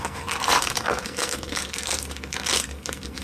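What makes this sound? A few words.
wrapper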